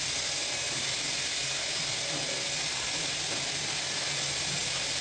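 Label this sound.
machine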